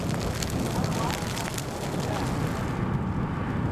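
Burning prairie grass crackling over a steady low wind rumble. About three seconds in the crackling drops away, leaving only the low rumble.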